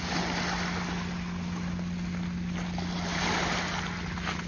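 Small sea waves washing over a pebble-and-gravel shore, swelling twice, with wind on the microphone and a steady low hum underneath.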